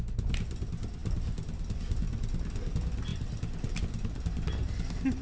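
Fogging machine running with a low, steady rumble.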